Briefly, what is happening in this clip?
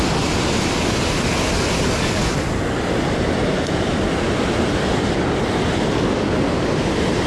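Loud, steady rush of river water pouring over a concrete weir as whitewater, with the current close around the microphone.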